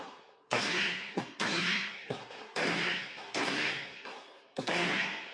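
A string of pistol shots fired roughly a second apart, each with a long echoing tail off the concrete walls of the shooting bay.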